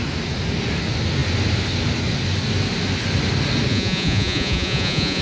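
Wind buffeting the microphone: a steady low rumble, with no distinct events standing out.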